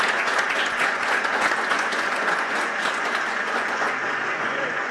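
Audience and contestants applauding, a dense patter of many hands clapping that begins to die down near the end.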